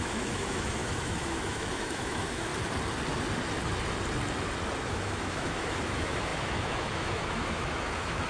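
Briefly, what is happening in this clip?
Steady rush of water running down a stepped cascade fountain.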